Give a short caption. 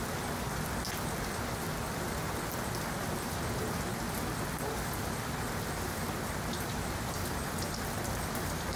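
Steady rain falling, with scattered drops ticking sharply nearby.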